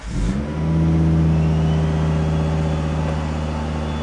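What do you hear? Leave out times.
Volvo V70R's turbocharged five-cylinder engine starting for the first time through a newly fitted IPD cat-back exhaust.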